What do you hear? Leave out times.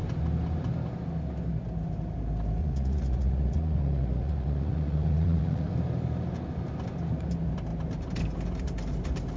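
Truck engine running steadily under way, with tyre and road noise, its low drone shifting slightly in pitch as speed changes.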